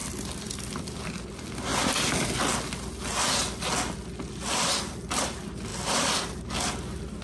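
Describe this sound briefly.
Smiley-face scrubber sponges caked with powdery cleaning paste being squeezed in rubber-gloved hands.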